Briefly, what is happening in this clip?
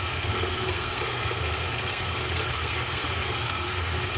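Top-loading washing machine heard from inside its tub: a steady mechanical hum with a few constant tones, growing slightly louder, while the drum and agitator stay still.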